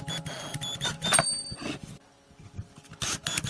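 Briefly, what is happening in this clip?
Cordless drill driving a screw into a pine block in short bursts.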